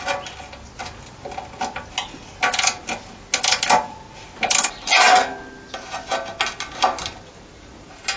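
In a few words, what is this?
aerosol spray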